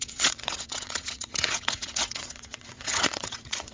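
Plastic-foil wrapper of a Panini Prizm football card pack crinkling as it is torn and peeled open, a run of sharp crackles that dies down near the end.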